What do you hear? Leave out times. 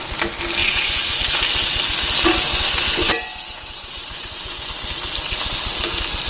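Salmon pieces sizzling as they fry in hot canola oil in a pot, a steady loud hiss.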